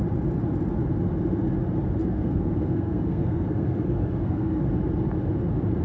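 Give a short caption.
Steady cabin noise of an airliner in flight, heard from a window seat: a constant low rumble of engines and rushing air, with a faint steady high tone above it.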